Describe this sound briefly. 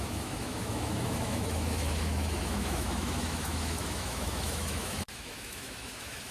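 Rainy city street ambience.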